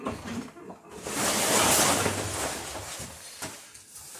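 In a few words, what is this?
sailcloth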